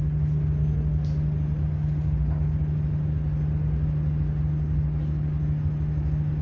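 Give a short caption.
A loud, steady low hum of running machinery, one unchanging pitch with fainter higher overtones, with a few faint ticks.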